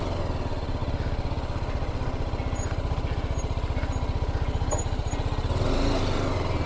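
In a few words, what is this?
motorcycle engine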